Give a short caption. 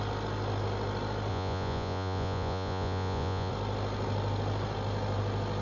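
Kubota MU5501 tractor's four-cylinder diesel engine running steadily.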